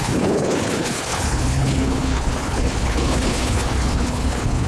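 Motorboat running under way on open sea: a steady low engine drone under rushing water and heavy wind buffeting on the microphone.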